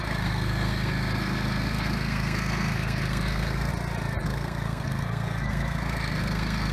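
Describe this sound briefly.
Engine of a Grillo Climber 7.13 ride-on mower running under load while towing a van stuck in mud.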